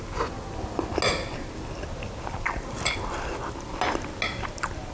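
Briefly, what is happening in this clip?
Close-up eating sounds: chewing and biting a mouthful of mutton biryani, with a metal spoon and fork clinking and scraping on a plate.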